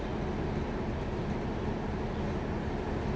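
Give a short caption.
Cummins ISL9 diesel engine of a 2011 NABI 416.15 transit bus, heard from inside the cabin near the rear, running with a steady rumble.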